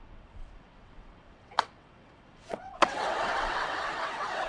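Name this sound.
laughter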